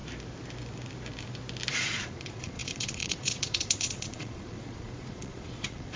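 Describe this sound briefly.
A thin metal spatula scraping and clicking against a blush pan and its plastic insert as the pan is pried loose.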